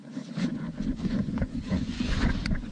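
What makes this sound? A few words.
snow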